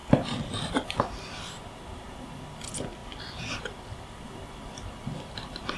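Chef's knife slicing soaked dried shiitake mushrooms on a wooden cutting board: faint taps of the blade meeting the board, with soft cuts through the caps, coming in small scattered clusters.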